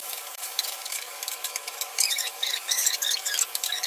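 Chicken pieces sizzling and crackling in hot oil in a frying pan, with many quick sharp crackles. The crackling grows denser and louder about two seconds in, as the pieces are stirred with a spatula.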